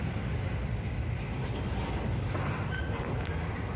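Norfolk Southern intermodal train's container well cars rolling past on the track, a steady low rumble with a few sharp clicks from the wheels about three seconds in.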